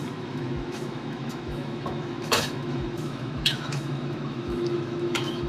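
A spatula stirring thick coconut-milk beef curry in a black wok, with wet squelching and a few sharp clinks against the pan, the clearest about halfway through and near the end. A steady low hum runs underneath.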